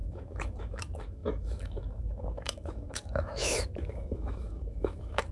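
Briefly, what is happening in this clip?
Close-miked chewing and wet mouth sounds of a person eating rice and green vegetables by hand: many quick sharp clicks and smacks.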